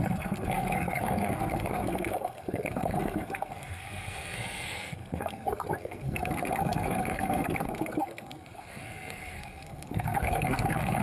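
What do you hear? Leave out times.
Scuba diver breathing through a regulator underwater.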